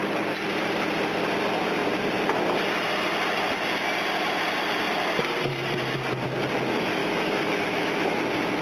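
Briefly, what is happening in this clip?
Five-gallon water-bottle washing machine running, a steady din of machinery and spraying water.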